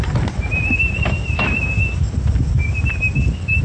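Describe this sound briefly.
Three long whistled notes, each held near the same high pitch with a slight waver, the first short and rising, over a low, uneven rumble.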